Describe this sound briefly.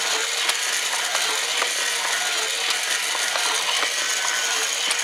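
Transparent plastic Haynes model four-cylinder engine running, its moving pistons, valve gear and belt-driven fan making a steady, dense plastic clatter of small clicks.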